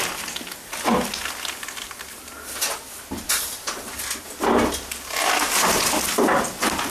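Irregular footsteps and scuffs on an old wooden floor littered with broken plaster and paper, with a few louder knocks a little past the middle.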